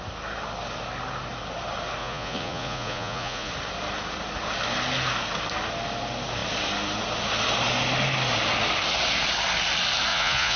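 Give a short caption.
An SUV's engine running steadily and growing louder as it drives closer through mud, with the hiss and slosh of tyres churning through muddy puddles.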